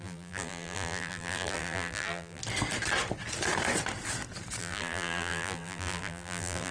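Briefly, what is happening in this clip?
Clear plastic zip pockets of a cash binder crinkling and rustling as they are handled and a page is turned, while a laminated placeholder card is slid about.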